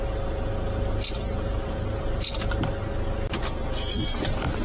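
Smartphone camera shutter sound, two short shots about a second apart as photos are taken, then several clicks and a brief rustle near the end as the phone is handled and set into its dashboard holder.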